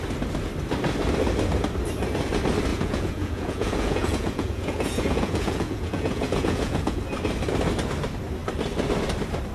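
Train running, a steady low rumble with rattling and clicking.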